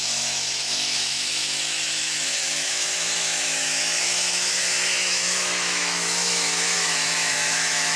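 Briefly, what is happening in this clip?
Two-wheel-drive pulling truck's engine held at high revs under full load as it drags a weight-transfer sled, its pitch creeping slowly upward through the pull.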